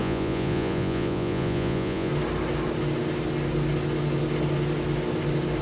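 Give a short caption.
Steady electric hum with a faint rush of moving air, from a small fan motor running, most likely the incubator's forced-air fan.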